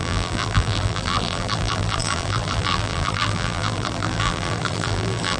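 Waterfowl calling: a rapid run of short, harsh calls, about three or four a second, over a low steady hum.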